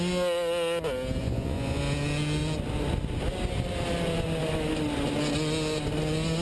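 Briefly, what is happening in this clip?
Rotax DD2 125 cc two-stroke shifter kart engine at racing speed, heard from the driver's helmet. Its pitch climbs and falls as the kart works along straights and through corners.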